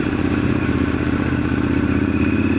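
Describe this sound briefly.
Triumph Scrambler 1200 XC's 1200 cc parallel-twin engine running while being ridden, its pitch rising and falling as the throttle is opened and closed.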